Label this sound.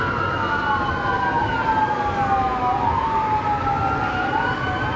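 police siren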